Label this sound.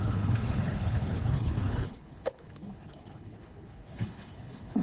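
traffic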